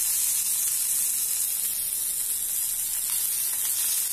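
Hot oil sizzling steadily on a tawa as spoonfuls of oil are poured around stuffed bitter gourds that are shallow-frying.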